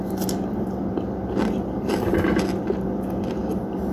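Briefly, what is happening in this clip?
Close-up chewing of a mouthful of packed cornstarch chunks (365 mixed with Rumford) and pickle: scattered squeaky crunches and mouth clicks.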